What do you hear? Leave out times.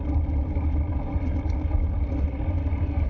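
Steady low rumble of a mountain bike rolling along a tarmac road, picked up by a camera mounted on the bike.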